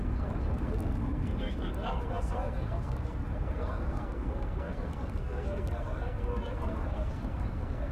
Innsbruck, Waltherpark am Inn Österreich - Frühling am Inn
walther, park, vogel, weide, flugzeug, wellen, wasser, inn, lachen, gespräche, husten, waltherpark, vogelweide, fm vogel, bird lab mapping waltherpark realities experiment III, soundscapes, wiese, parkfeelin, tyrol, austria, anpruggen, st.